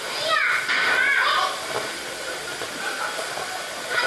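Children's high-pitched excited voices and shouts, with one sharp knock about a second in.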